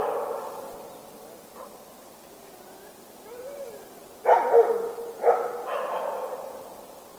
along a rural dirt road groups of dogs mark the entrance to each farm house, and bark vigorously at any wanderer walking the snow covered track to the small temple at the base of the hill. Though they make such noise, when I approached some of the dogs they were keen for some affection. Sony PCM-10.